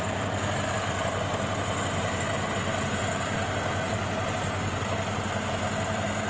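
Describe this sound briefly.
World WD102Pro tracked rice combine harvester running steadily, engine and machinery giving a constant drone with a high whine over it, as it works through soft, boggy paddy mud.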